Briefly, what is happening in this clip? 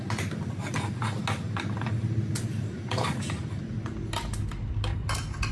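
Wooden spatula scraping and knocking against a metal wok as fried rice is stirred and scooped: a run of irregular clicks and scrapes.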